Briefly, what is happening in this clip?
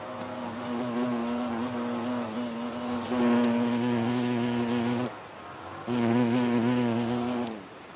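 European hornet's wings buzzing as it flies about close by.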